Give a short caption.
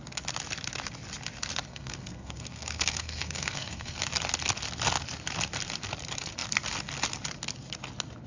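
Clear plastic bag crinkling and rustling as plastic model-kit sprues are handled in it, irregular and crackly.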